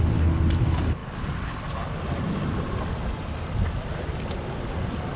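Boat motor running steadily with a low, even hum that cuts off abruptly about a second in, leaving wind rushing on the microphone and water noise.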